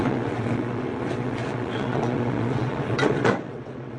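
Steady hiss of a gas burner under a simmering saucepan, then the pot lid clinks twice against the aluminium pan as it is lifted off, about three seconds in.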